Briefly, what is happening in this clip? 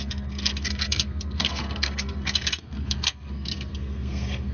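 Farm tractor engine running steadily, with repeated metallic clinks and rattles from the loose chains and hitch parts on its drawbar.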